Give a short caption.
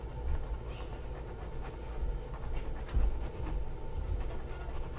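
Watercolor pencil scratching on a stretched canvas as petal outlines are sketched, over a low background rumble.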